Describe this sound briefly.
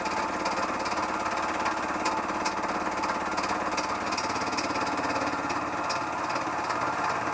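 Harbor Freight mill-drill-lathe combination machine running under load as its fly cutter takes a facing pass across a metal workpiece. The motor and spindle give a steady machine hum.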